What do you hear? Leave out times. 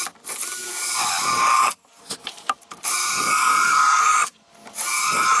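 DeWalt 20V MAX cordless drill with a 3/8-inch round burr bit grinding out foam core, run in stop-start trigger bursts.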